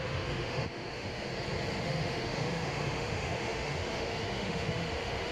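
A steady mechanical drone with a constant hiss and faint held tones, unchanging throughout.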